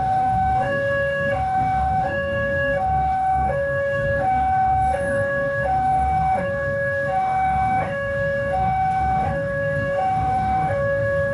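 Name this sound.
level crossing alarm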